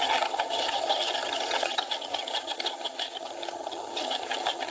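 A sound file playing through small computer speakers from a PC alarm-clock program: a steady, thin crackling and rattling noise full of rapid irregular clicks, with no bass. It cuts off abruptly at the very end.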